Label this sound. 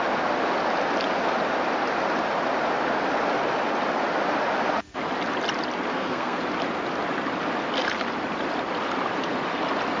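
river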